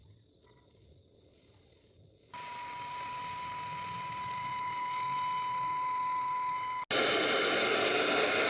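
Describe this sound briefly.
Handheld gas torch burning with a steady hiss.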